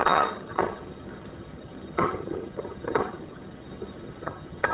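Metal tools clinking and knocking against each other in a tool chest drawer as someone rummages through it, a handful of separate knocks a second or so apart.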